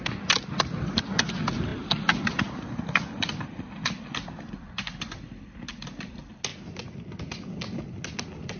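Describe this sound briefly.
Roller-ski pole tips striking asphalt in quick, irregular sharp clicks as several skiers skate past poling, over the low rumble of the roller-ski wheels on the pavement.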